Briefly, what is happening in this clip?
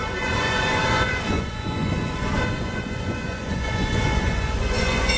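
Parading emergency vehicles sounding sirens and horns as they pass.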